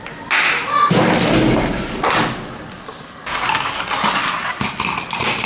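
Cardboard packaging and a plastic sheet rustling and scraping under hands, in a few short bursts. Near the end, wooden colour pencils are slid out of their cardboard box with many light clicks and crackles.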